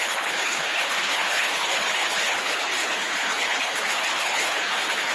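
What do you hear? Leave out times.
Rain falling steadily, an even unbroken hiss that holds the same level throughout.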